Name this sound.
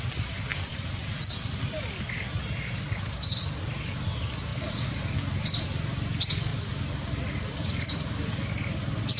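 bird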